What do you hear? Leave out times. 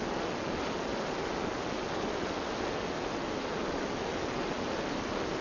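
Monsoon-swollen cave river gushing: a loud, steady rush of water.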